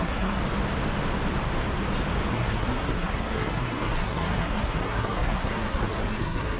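Steady rushing of the Iguazu Falls' water, an even noise heaviest in the low end, with no breaks.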